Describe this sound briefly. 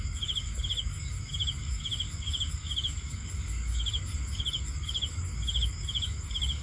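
Crickets and other night insects calling.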